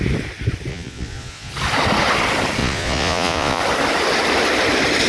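Small waves breaking and washing up a shingle beach: an even hiss of surf that builds over the last few seconds. Wind buffets the microphone briefly at the start.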